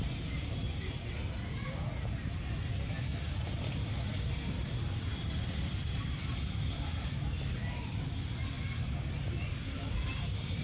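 Outdoor ambience: a short, high chirp repeats about twice a second, evenly spaced, over a steady low rumble.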